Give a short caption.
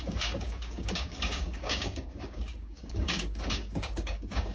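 Domestic pigeons cooing in a loft, with frequent short clicks and rustles.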